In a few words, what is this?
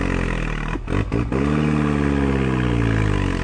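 car engine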